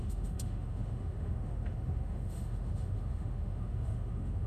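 Steady low rumble of a car's cabin, with a few faint light taps in it.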